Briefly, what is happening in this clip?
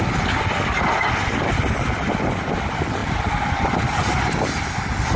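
SANY SY215C excavator's diesel engine running steadily under working load.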